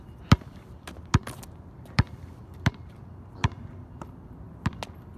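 Basketball being dribbled on an outdoor asphalt court: sharp, regular bounces a little under a second apart, about seven in all.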